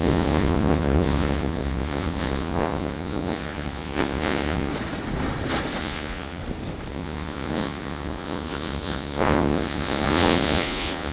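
Heavy wind buffeting on the camera's microphone as it travels down a ski slope at speed, swelling and easing every second or two, mixed with the hiss of gliding over packed snow.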